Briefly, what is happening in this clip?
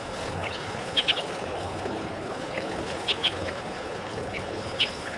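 Small birds chirping: a few sharp high chirps, some in quick pairs, and two brief rapid trills, over a steady background hiss with a faint low hum.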